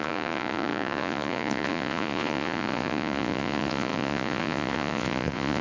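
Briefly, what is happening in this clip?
Airbus A380's four jet engines at take-off thrust as the airliner climbs away, a steady, dense engine noise with a low growling hum.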